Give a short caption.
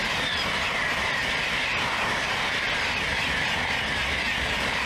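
TGV Duplex double-deck high-speed train passing at speed: a loud, steady rush of wheels on rail and air along the trainset.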